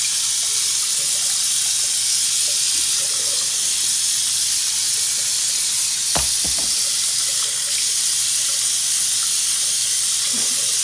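Bathroom sink faucet running steadily, its stream splashing into the basin and over a small wet puppy. A short knock sounds about six seconds in.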